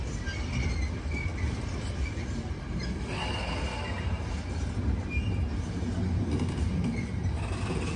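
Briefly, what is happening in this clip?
Blue-and-yellow NS intercity coaches rolling slowly past along a platform: a steady rumble of wheels on rail.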